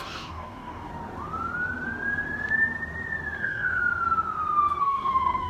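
Ambulance siren passing outside, heard faintly: a slow wail that dips, climbs over about two seconds, then falls slowly over about three seconds before starting to climb again at the end.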